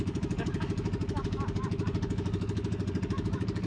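Outrigger boat's engine running steadily under way, a fast, even chugging.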